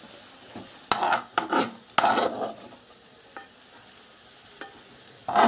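Metal spoon stirring and scraping fried potatoes in a non-stick frying pan, with a few strong strokes in the first half and light clicks later. A faint sizzle from the hot pan runs underneath.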